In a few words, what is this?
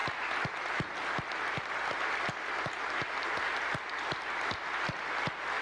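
applause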